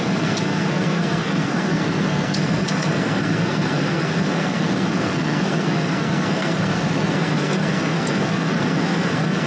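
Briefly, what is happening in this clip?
Steady cabin rumble of a Boeing 777-300 taxiing, heard from a seat over the wing: engines at idle and the air-conditioning airflow.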